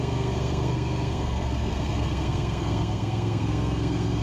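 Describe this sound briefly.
Moto Guzzi Le Mans racer's transverse V-twin engine at racing speed, pulling through the gears.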